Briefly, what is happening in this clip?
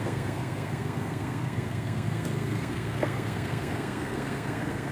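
Motorbikes and a heavy dump truck driving through shallow floodwater on a road. A steady low engine hum runs under the wash of water from the tyres.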